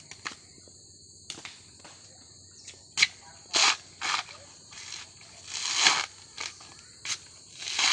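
Coconut husk being torn off on an upright metal husking spike: a series of rasping, tearing crunches of fibre, each under a second, with the loudest about five and a half and seven and a half seconds in.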